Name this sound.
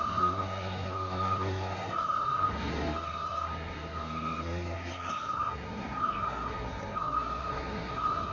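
backup alarm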